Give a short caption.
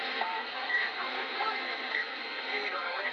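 RCI-2980 radio receiving on the 11-metre band around 27.355 MHz: a steady hiss of band static with faint voices of a distant station coming through it.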